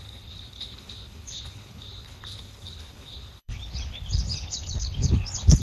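Low wind rumble with a steady high-pitched drone. A little over halfway through, a sudden cut to birds singing in quick, rapid chirps, with gusts of wind buffeting the microphone, loudest near the end.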